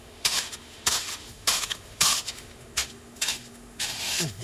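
Metal hoe blade chopping and scraping into packed soil, about two strikes a second. Near the end comes a short voice cry that rises and falls in pitch.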